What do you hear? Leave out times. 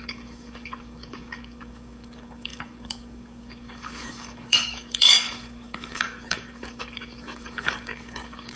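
Close mouth sounds of a man chewing and crunching a fish ceviche tostada, with a few sharp clicks and clinks of spoon or plate.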